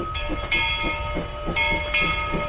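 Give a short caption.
Two-foot narrow-gauge steam locomotive approaching and passing with its train.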